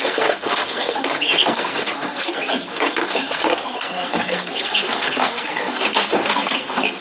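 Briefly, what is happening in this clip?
Caged European siskins fluttering and hopping about their show cages.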